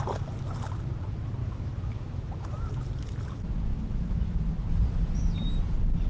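Wind rumbling on the microphone over water slapping against the fishing boat's hull, with one sharp click about half a second in. The wind rumble grows stronger about halfway through.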